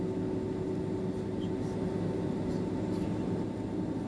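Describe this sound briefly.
Cabin noise of a Boeing 767-300ER taxiing: the jet engines' steady low rumble with a constant high whine over it, heard from inside the cabin.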